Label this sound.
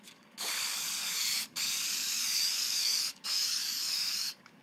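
spray can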